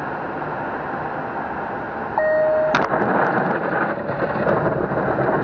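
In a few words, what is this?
car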